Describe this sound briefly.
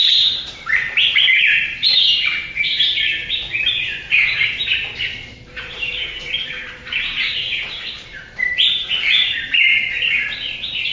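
Caged red-whiskered bulbul singing a long run of short, loud warbling phrases, one after another with brief pauses between them.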